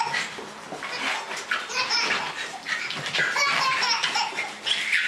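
A baby laughing in repeated bursts of belly laughter.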